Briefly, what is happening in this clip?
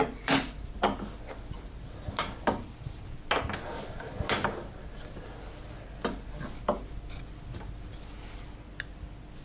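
Scattered sharp clicks and light knocks, about a dozen spread irregularly, with faint rubbing between them: small carving tools and the wooden panel being handled on a wooden workbench.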